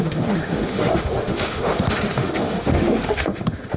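Two yak bulls fighting head to head: several sharp knocks, loudest near the end, as horns and heads strike together.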